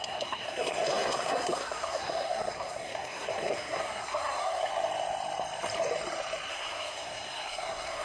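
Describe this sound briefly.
Water sloshing and gurgling heard underwater beside a boat hull, over a constant steady hum, broken by a few sharp knocks.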